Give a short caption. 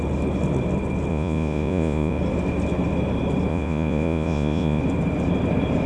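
Distant diesel locomotive running steadily: a constant low engine drone with a thin, steady high-pitched whine over it.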